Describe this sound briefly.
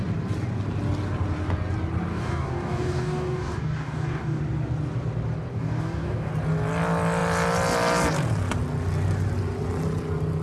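Engines of a field of hobby stock race cars running together as they circle the track.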